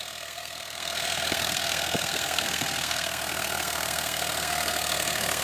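Farmtrac 45 tractor's diesel engine running steadily under heavy load as it drags a loaded sugarcane trolley through wet, muddy ground. It grows louder about a second in as the tractor pulls.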